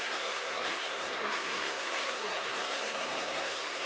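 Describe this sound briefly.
Suzuki TR750 three-cylinder two-stroke racing engine running, revved up and down again and again by hand on the throttle.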